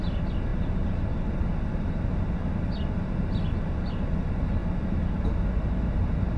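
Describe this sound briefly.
House crows cawing a few times.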